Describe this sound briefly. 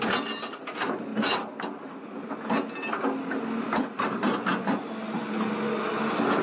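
Kobelco SK200 excavator at work: its diesel engine running steadily with hydraulic hiss, while the steel bucket scrapes and knocks through rock and dirt, giving many sharp clatters of stones.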